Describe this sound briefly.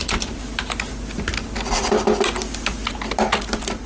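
Computer keyboards and mice played as percussion: a fast flurry of typing.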